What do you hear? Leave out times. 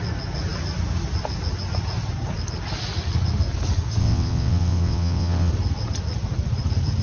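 Outdoor ambience: an insect chirping in short trains of rapid, high pulses that stop and start, over a steady low rumble.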